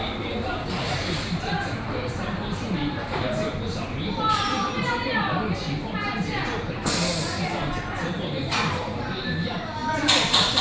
Zhongshan Rd., 羅東鎮中山里 - Motorcycle repair shop
Motorcycle repair shop